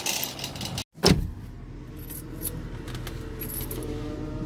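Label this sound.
rattle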